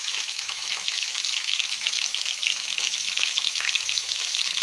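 Chopped tomatoes, onions and crushed garlic sizzling in hot oil in a stainless-steel kadai: a steady hiss full of small rapid crackles.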